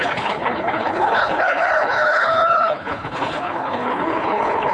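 A flock of country chickens clucking, with a rooster crowing once for about a second and a half; the crow stops abruptly a little before the middle.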